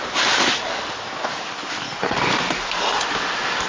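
Rustling, scuffing and small knocks of a person climbing into a car's seat, with a louder rustle about half a second in and a run of scuffs and clicks in the second half.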